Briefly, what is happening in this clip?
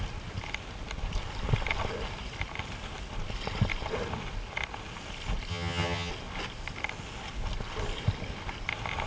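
Stand-up paddleboard paddle strokes.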